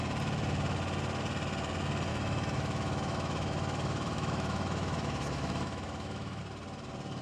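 Engine on a small outrigger fishing boat running steadily at idle, with a low, even throb; it dips a little in level about five and a half seconds in, then picks back up.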